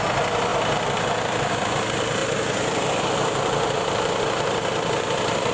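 Carlton mini one-pass rice huller running steadily under load, milling paddy straight into white rice, with a constant mechanical din.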